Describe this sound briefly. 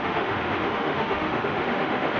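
Steam locomotive working a train.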